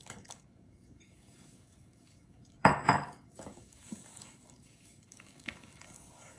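Stainless-steel mixing bowl clanking twice about three seconds in, ringing briefly, as bowls and spatula knock against it. Then softer knocks and the scrape and squelch of a silicone spatula folding mashed banana into thick batter.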